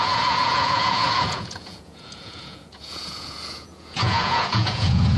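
A steady warbling hum stops about a second in, and after a short quiet gap the 1990 Ford F-150's fuel-injected 302 (5.0 L) V8 cranks briefly and fires. It settles into a loud, steady idle through the straight-piped exhaust with an empty catalytic converter.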